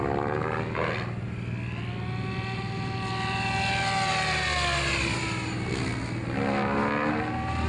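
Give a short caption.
Radio-controlled helicopter flying overhead: its motor and rotor whine rises and falls in pitch several times as it passes back and forth and maneuvers, over a steady low hum.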